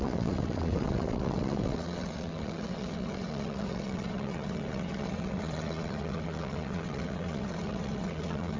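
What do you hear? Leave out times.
The engine of a homebuilt Zenith STOL CH 750-type light aircraft is running on the ground with its propeller turning.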